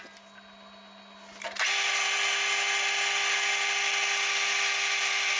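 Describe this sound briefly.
Metal lathe turning a bar down to diameter.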